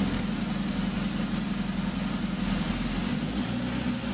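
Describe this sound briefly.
Porsche 550 Spyder's air-cooled flat-four engine being started.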